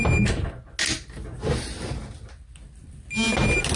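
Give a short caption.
A torque wrench ratcheting and clicking in short separate bursts, one bolt after another, as the bolts of an ADA girdled cylinder head are tightened on a first pass to 20 foot-pounds.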